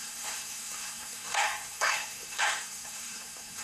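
Metal spoon knocking against a nonstick pan while stirring chopped mango and sugar: four sharp knocks, the first about one and a half seconds in, then roughly half a second apart, with a longer gap before the last.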